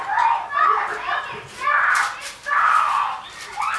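A high voice in short phrases, with its words not clear, and a few light clicks.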